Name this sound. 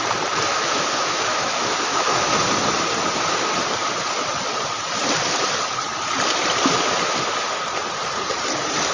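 sea waves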